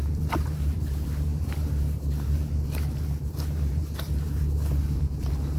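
Regular footsteps on wet, rippled beach sand at a steady walking pace, over a steady low hum.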